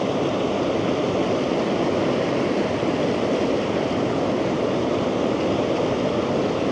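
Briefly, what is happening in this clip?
Floodwater flowing with a steady, even rush.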